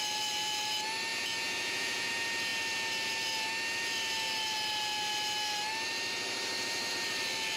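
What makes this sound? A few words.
angle grinder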